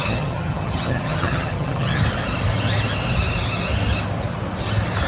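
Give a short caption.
Electric motor and gearbox of an RC scale crawler whining in short, repeated spells as it works over a climbing obstacle, over a steady low hum.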